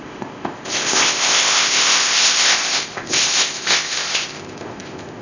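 A sheet of paper being handled, rustling and crinkling for about three and a half seconds starting about half a second in, with a few lighter crackles after. An electric fan's steady hum runs underneath.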